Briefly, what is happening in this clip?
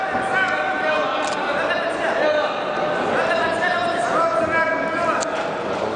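Voices calling out in a large, echoing sports hall during a wrestling bout.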